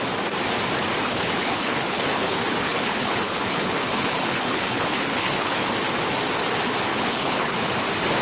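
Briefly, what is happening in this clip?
Steady, loud rush of flowing water.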